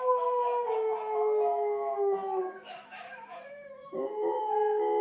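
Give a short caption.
A husky howling: one long howl falling slowly in pitch.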